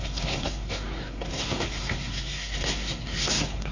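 Paper rustling and rubbing as a brown paper envelope is opened and sheets of vinyl stickers are slid out, with a louder rustle about three and a half seconds in.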